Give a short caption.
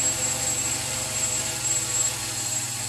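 Brushless motors and propellers of a homemade multirotor drone running steadily, a high-pitched whine over a lower hum.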